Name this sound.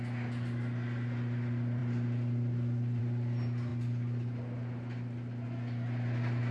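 garage door opener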